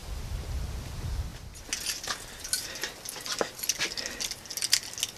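A bunch of keys jangling and clinking in the hand: a quick, irregular run of small metallic clicks from about one and a half seconds in, after a brief low rumble.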